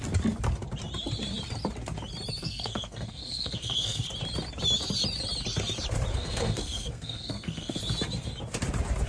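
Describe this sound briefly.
Pigeons in a loft, with wing flaps and a few knocks, under repeated short high chirping bird calls.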